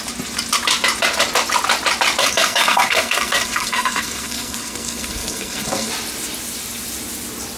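Omelette filling ingredients sautéing in melted butter in a frying pan over low heat, stirred with quick scraping strokes about five a second for a few seconds. After that they are left to sizzle faintly.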